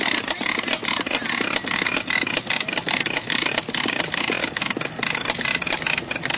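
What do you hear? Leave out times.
Hard plastic wheels of children's ride-on toys rolling over asphalt, a kid's bike with training wheels and a plastic ride-on tricycle.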